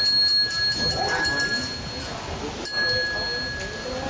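Buddhist ritual bell struck and left ringing with a clear, high, steady tone. The earlier ring fades out in the first second, and the bell is struck again about three seconds in, marking the start of the recitation of the Buddha's name.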